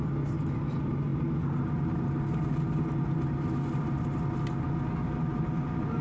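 Steady cabin noise of a Boeing 737-800 on the ground, heard from a seat over the wing: its CFM56 turbofan engines idling, a constant low hum with several held tones.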